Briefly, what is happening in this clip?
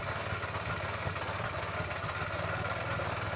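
Petrol tamping rammer (jumping jack compactor) running and pounding the ground, a steady fast engine sound with no let-up.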